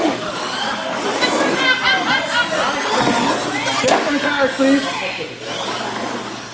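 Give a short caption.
Radio-controlled monster trucks racing on a concrete floor, their motors whining as they accelerate and run the track, mixed with voices of people talking around them.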